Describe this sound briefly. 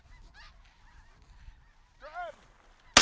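Snow geese calling overhead in a flock, many high, nasal calls overlapping.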